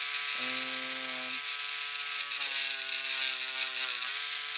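Handheld rotary motor tool with a felt polishing wheel running at high speed with a steady whine. Its pitch sags twice as a bar of polish is pressed against the spinning felt to load it, then recovers.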